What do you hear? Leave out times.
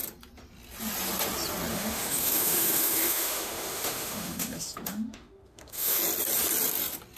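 Domestic flat-bed knitting machine carriage pushed back and forth across the metal needle bed, knitting rows with a rattling, clicking run on each pass. There are several passes with short pauses between them.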